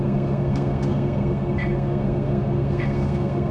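Steady electrical hum of fluoroscopy X-ray equipment running: a low drone with a faintly pulsing higher tone, and a few short faint high blips.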